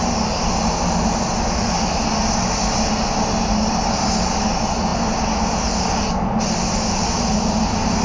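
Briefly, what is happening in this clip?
Air spray gun hissing as paint is sprayed, over a steady low drone.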